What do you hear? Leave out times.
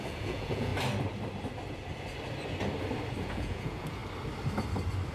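Freight train rolling past, its wagon wheels clicking over the rail joints now and then over a steady rumble.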